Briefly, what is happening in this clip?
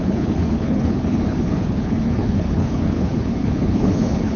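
CTA Blue Line rapid-transit train heard from inside the car while running at speed.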